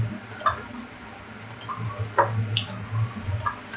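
A handful of faint, irregular clicks from a computer keyboard and mouse while code is being edited, over a faint low hum.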